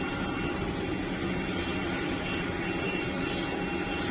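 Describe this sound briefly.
Jet aircraft engine sound: a steady whine with a high tone over a broad, even rumble.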